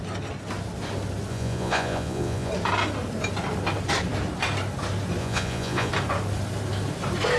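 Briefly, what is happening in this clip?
A wire whisk stirring sauce in a stainless-steel saucepan, with pots and pans clinking on the stove, over a steady low hum.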